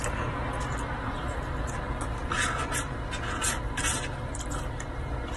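A person eating chili cheese fries: about four short scratchy handling or chewing noises, the last and loudest near the end, over a low steady hum.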